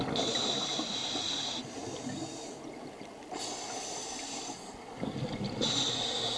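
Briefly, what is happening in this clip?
Scuba diver breathing through a demand regulator underwater.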